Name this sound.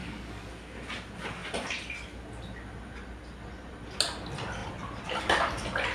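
kitchen tap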